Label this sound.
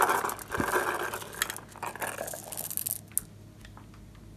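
squeeze container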